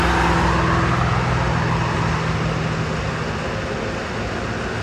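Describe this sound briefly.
Road traffic.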